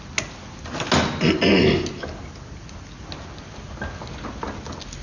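Hand tools clicking and scraping on the bolts of a motorcycle brake disc as it is fitted to the wheel, with a louder metallic clatter about half a second in, then faint ticks.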